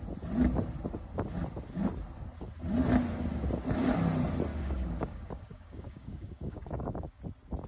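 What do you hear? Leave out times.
Mercedes-AMG G63 6x6's twin-turbo V8 revving in uneven bursts as its wheels spin in loose sand.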